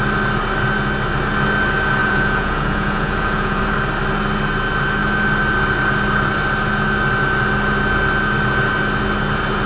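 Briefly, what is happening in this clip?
McDonnell Douglas MD500C (Hughes 369HS) helicopter flying low and slow, heard from inside the cockpit: a steady high turbine whine over the constant drone of the engine and rotor.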